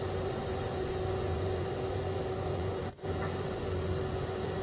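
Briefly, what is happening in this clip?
Vermeer 16-ton horizontal directional drilling rig running steadily while drilling, its engine and hydraulics giving a constant pitched hum over a rough mechanical noise.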